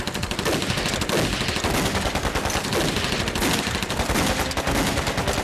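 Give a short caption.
Heavy, unbroken gunfire: many guns, pistols and machine guns, firing rapidly at once in a dense volley.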